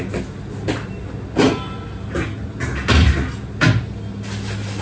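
Kitchen knocks and clatters as a salt jar is closed and put away and a low kitchen cupboard is opened and shut: about five sharp knocks, the loudest a heavy thud about two and a half seconds in, over a low steady hum.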